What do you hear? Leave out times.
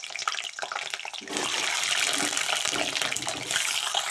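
Whole peeled boiled eggs frying in hot oil in an iron kadhai, a steady loud sizzle with oil spattering.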